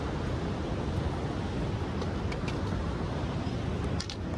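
Steady rushing outdoor noise, with a few faint clicks midway and a sharper pair near the end.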